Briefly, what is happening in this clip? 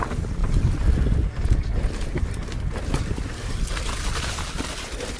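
Wind buffeting the action camera's microphone as a mountain bike descends at speed, a loud steady rumble, with short rattles and knocks from the bike over rough ground.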